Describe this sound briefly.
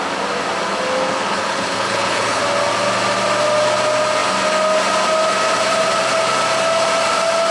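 Cooling fans of an FMT-1000H 1 kW FM transmitter spinning up after power-on. A steady rush of air grows slowly louder, with a faint whine that rises gently in pitch.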